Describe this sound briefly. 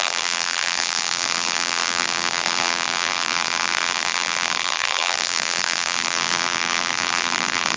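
Toy electric trains running on tinplate O gauge track, heard from the camera riding on the American Flyer locomotive: a steady rattle of its motor and wheels on the rails.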